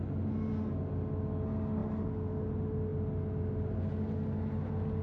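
Amphibious excavator's diesel engine running at a steady pitch.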